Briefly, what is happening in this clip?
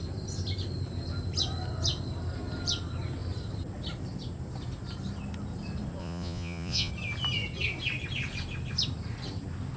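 Birds chirping: short, high calls scattered through.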